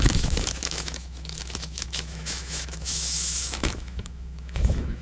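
Clear plastic sleeve crinkling and crackling as an art print is slid out of it, with a short sliding hiss about three seconds in and a few light taps of the sleeve.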